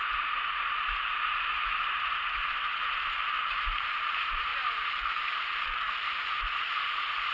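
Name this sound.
river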